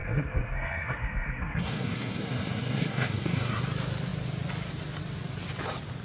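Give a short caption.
Steady outdoor background hiss with a low rumble, like wind or handling noise.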